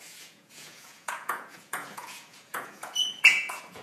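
Table tennis rally: a ping-pong ball clicking back and forth between a Stiga Expert table and rubber-faced paddles, about seven sharp hits at an uneven pace. The loudest hit comes about three and a half seconds in.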